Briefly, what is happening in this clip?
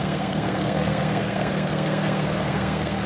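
Electric trolling motor on a small jon boat running steadily, a low, even hum.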